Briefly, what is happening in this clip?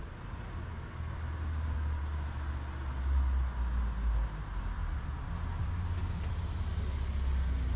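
Road traffic on a city street.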